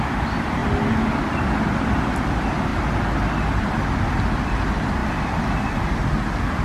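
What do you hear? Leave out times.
Wind on the microphone: a low rumble over a steady outdoor hiss.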